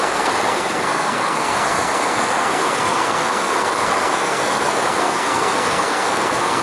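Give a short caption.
Steady rush of flowing river water, an even hiss with no breaks.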